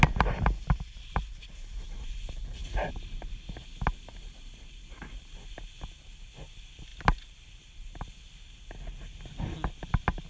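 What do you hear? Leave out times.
Skis sliding and scraping over snow, with many short clicks and knocks and a low wind rumble on the microphone.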